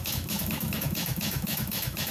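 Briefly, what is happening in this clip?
Fast typing on a 1949 Royal Quiet De Luxe manual typewriter: a few scattered key strikes.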